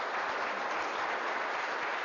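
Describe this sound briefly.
Audience applauding.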